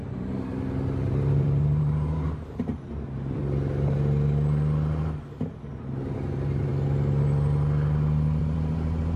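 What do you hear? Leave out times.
Western Star truck's diesel engine pulling hard.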